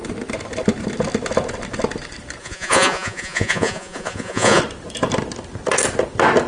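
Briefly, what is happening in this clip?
A hand screwdriver turning small screws into a plastic robot housing, and small plastic parts being handled: scattered sharp clicks and taps with quieter scraping between them.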